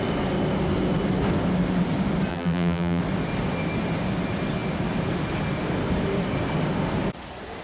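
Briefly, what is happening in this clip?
A low-floor city tram passing close by: rolling noise with a low hum, and a thin, high, steady wheel squeal over most of the pass.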